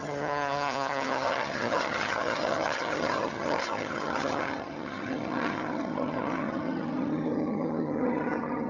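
An aerobatic biplane's piston engine and propeller, over 400 horsepower, running at high power. Its pitch falls over the first two seconds, then it holds a steady, loud note as the plane climbs.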